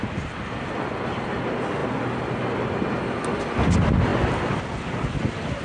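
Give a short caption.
Wind on the microphone, high up in the open air.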